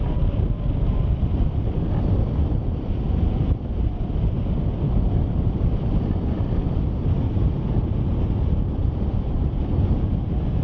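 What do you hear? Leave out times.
Steady, loud rush of airflow buffeting the microphone of a camera mounted on a hang glider in flight.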